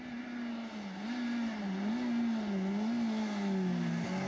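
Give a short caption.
First-generation Renault Clio rally car's four-cylinder engine revving hard at full throttle, its pitch climbing and dropping again and again as it accelerates, shifts gear and lifts off for corners. The sound breaks off abruptly a few times between edited passes.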